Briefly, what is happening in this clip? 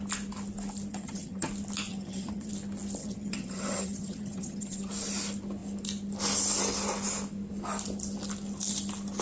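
Close-up eating sounds of a man eating rice and chicken curry by hand.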